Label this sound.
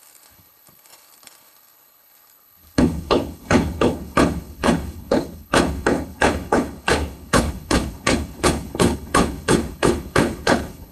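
hammer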